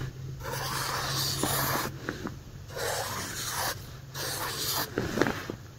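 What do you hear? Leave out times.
A felt-tip marker drawing on paper.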